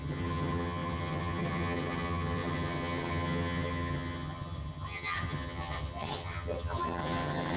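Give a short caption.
Motorcycle engine running at low speed, a steady low drone, as the bike rolls along.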